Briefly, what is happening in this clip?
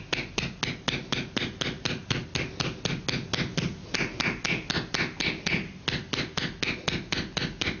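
Percussive hand massage.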